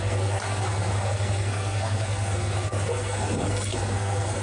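Tap water running steadily from a faucet into a plastic bucket in a sink, filling it, with a low steady hum underneath.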